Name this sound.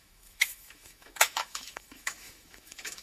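crank rod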